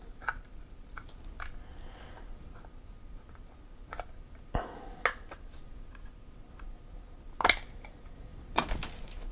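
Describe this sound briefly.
A clear hard-plastic trading card case being handled and pried open: small plastic clicks and scrapes.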